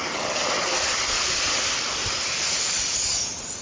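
Water wand on a garden hose jetting water into mud under a sidewalk, a steady hiss of spray, washing out soil to bore a path for a pipe. The hiss cuts off suddenly about three and a half seconds in.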